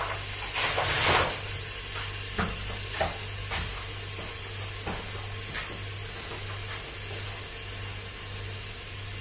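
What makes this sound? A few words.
kitchen clatter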